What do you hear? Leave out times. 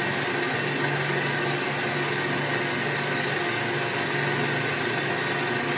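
Steady hissing noise with a low hum beneath it, switching on abruptly and holding an even level throughout, with no shot or other sharp sound.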